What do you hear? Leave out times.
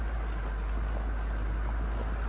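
Steady low wind rumble on the microphone held at the open window of a Toyota Land Cruiser driving along a gravel road, mixed with the vehicle's engine and tyre noise.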